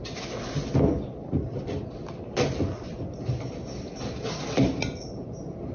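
Cats scrambling in and around a cardboard box: scratching and rustling of cardboard, with a few sharp knocks and thumps, the loudest about half a second in.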